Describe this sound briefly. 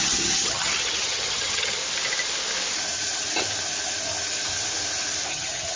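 Onion and spice masala sizzling steadily in hot oil in an aluminium pot while it is stirred with a wooden spatula and ground spice is added.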